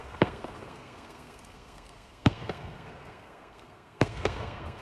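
Aerial firework shells bursting: sharp bangs at the start, just under half a second in, about two and a half seconds in and about four seconds in, the last two the loudest, each followed by a rumbling echo.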